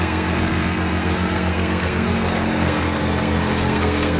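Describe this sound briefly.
Tracked skid steer running under load with its forestry mulcher drum grinding brush and soil into mulch, a steady mechanical drone.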